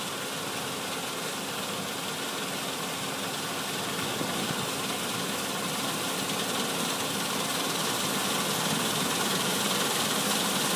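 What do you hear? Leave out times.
New Holland combine harvester at work cutting wheat: a steady drone of engine and threshing machinery that grows steadily louder as the machine comes closer.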